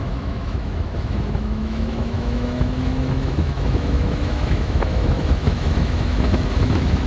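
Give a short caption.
2020 BMW M2 Competition's twin-turbo inline-six under hard track driving, buried in heavy road and wind noise.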